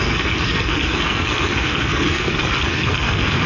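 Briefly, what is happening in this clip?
Shallow water running steadily over a flat stone bed: an even, continuous trickling rush.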